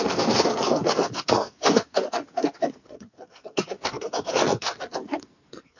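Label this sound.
fingernail scratching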